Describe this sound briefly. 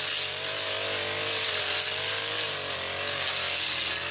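Four-stroke backpack brush cutter with a Chinese Honda-pattern engine, running at high speed as its blade cuts thick, tall grass. The engine note wavers up and down as the blade takes the load.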